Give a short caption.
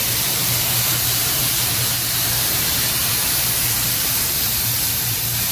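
CNC plasma cutter's torch cutting a 6061 aluminium sheet.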